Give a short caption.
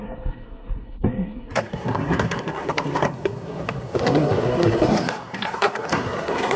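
Skateboard wheels rolling on concrete, with several sharp clacks of the board striking the ground as skaters pop and land tricks.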